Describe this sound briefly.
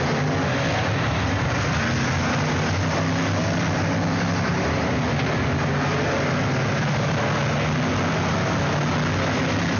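Figure-eight race cars' engines running at speed, loud and unbroken, their pitch rising and falling throughout.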